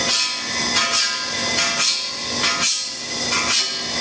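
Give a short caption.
Steady background hum with a few fixed tones.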